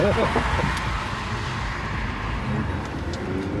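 Road and tyre noise inside the cabin of a moving Honda Accord Hybrid, opening with a brief laugh. Near the end a faint drive note begins to rise as the car picks up speed.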